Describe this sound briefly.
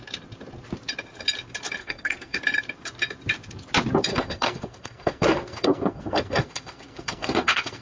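1940 Ford closed driveshaft and torque tube being fitted together by hand: repeated metallic clinks and knocks of steel on steel.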